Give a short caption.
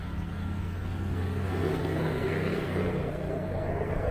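A vehicle passing by.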